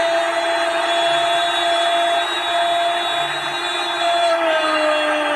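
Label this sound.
commentator shout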